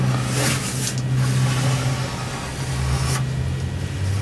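Pencil sketching on paper: scratchy strokes of graphite across the sheet, a few of them stronger, over a low steady hum.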